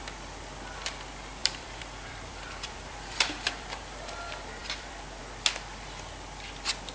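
A handful of sharp plastic clicks and taps, spread a second or so apart, as the battery pack of an Asus Eee PC Seashell netbook is handled and fitted into its bay on the underside. A steady low electrical hum runs underneath.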